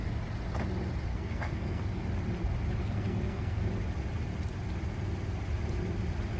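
Toyota Corolla's engine running at idle with a steady low hum as the car creeps backward into a parking space, heard from outside the car.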